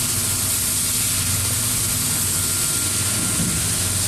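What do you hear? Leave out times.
Enclosed laser marking machine running as it marks a black plate: a steady hiss over a low hum.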